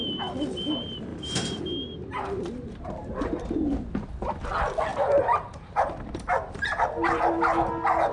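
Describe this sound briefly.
Pigeons cooing.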